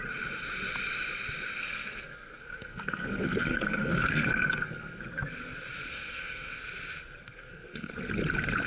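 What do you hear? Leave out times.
A scuba diver breathing through an open-circuit regulator, heard from the diver's own camera: a hissing inhalation through the demand valve alternates with a bubbling rush of exhaled air, about six breaths in a slow, even rhythm. A steady tone runs underneath.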